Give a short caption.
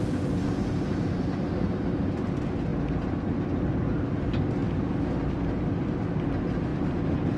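Steady running noise inside a moving locomotive cab: the engine's drone with the wheels rolling on the rails.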